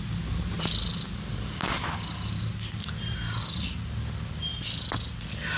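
Mother cat purring steadily while nursing her kitten. Two sharp clicks cut in, about two seconds in and again about five seconds in.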